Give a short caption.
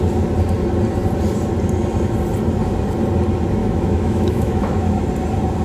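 Spray booth exhaust fan running with a steady low hum.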